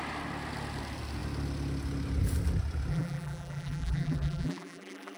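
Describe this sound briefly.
Fiat 500 Abarth's turbocharged 1.4 T-Jet four-cylinder, stage 1 remap with a stainless-steel silencer, accelerating hard through several gears, its pitch rising and falling back at each shift and growing louder as the car approaches.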